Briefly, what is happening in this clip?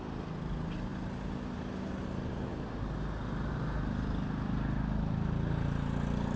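Riding noise from a bicycle-mounted GoPro on a wet street: a steady low rumble of wind on the microphone and tyre hiss, with traffic around.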